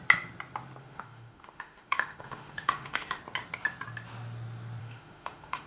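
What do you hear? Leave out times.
Irregular sharp clinks and taps of a metal bowl and spoon against a clay cooking pot as a roasted rice and coconut mixture is scraped in.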